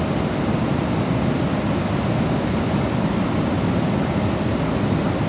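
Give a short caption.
Steady rush of floodwater pouring over a lake's stepped overflow weir, the tank spilling its surplus after heavy rain.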